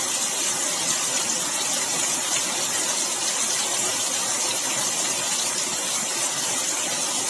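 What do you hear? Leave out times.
Heavy rain pouring down in a storm: a steady, even hiss of rainfall with no breaks.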